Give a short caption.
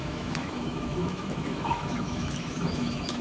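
Budgerigars calling with scattered short chirps and squawks, with a few sharp clicks, over a low steady hum.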